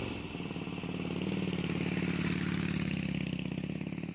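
Motorcycle engine running with a low, pulsing rumble. It grows louder to a peak about halfway through, then eases off a little.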